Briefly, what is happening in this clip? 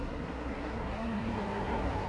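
Road traffic running steadily.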